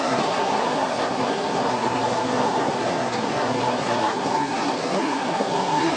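Large ventilation fan running steadily: a constant loud whir with a steady high whine over it.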